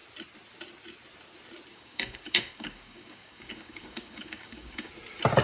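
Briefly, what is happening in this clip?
Scattered light clicks and knocks of metal parts being handled on a 3018 CNC router's gantry and aluminium extrusion frame.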